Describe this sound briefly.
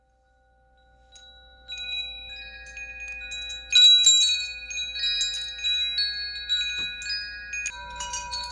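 Metal tube wind chimes ringing, several tubes struck over and over so their tones overlap.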